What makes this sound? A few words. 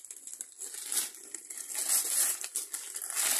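wrapping paper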